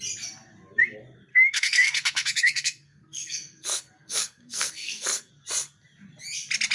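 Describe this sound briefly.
A greater green leafbird (cucak ijo) singing loudly.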